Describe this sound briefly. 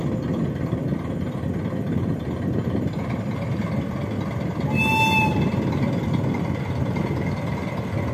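Freight train running past: a steady rumble of wheels on the rails.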